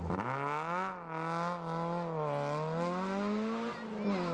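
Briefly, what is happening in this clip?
Citroën Saxo rally car's engine revving hard as it powers out of a corner and accelerates away. The engine note climbs and drops sharply several times as it shifts and lifts.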